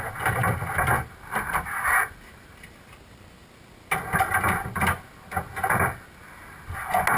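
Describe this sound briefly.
Hard plastic wall panels of a Walt Disney World Polynesian Resort monorail playset being handled during teardown: irregular scrapes, clacks and rattles as the pieces are lifted, moved and set down, with short silent gaps between them.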